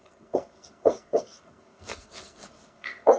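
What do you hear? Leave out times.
Marker pen writing on a whiteboard.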